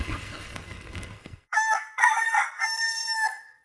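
Rushing water and wind noise that cuts off suddenly about one and a half seconds in, followed by a rooster crowing once: two short notes and a longer final one.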